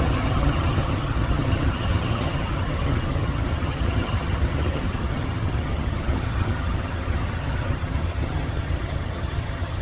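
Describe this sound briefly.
Diesel engine of an HST power car working under power as the train pulls away, a deep steady rumble with wheel and rail noise that slowly fades as it draws off.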